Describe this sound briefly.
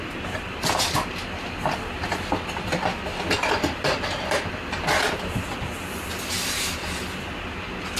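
A cardboard trading-card mega box being opened by hand and its packs taken out.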